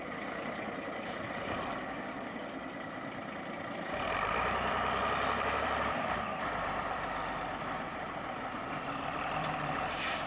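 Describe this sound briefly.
Stalowa Wola Ł-34 wheel loader's diesel engine working under load while it drives and lifts its straw-stacking boom, with a steady whine over the engine note.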